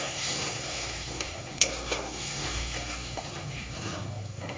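Flat metal spatula stirring and scraping thinned tomato masala gravy in a metal kadhai, with a light sizzle from the hot pan. The spatula clinks sharply against the pan about two seconds in and again near the end.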